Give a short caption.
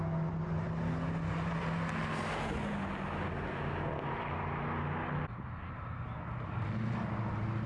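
Performance cars accelerating hard past one after another, engines revving up with repeated rises and drops in pitch as they shift gears.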